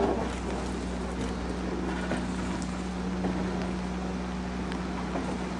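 Stainless-steel electric commuter train rolling slowly past, with a steady low hum and a sharp click near the end.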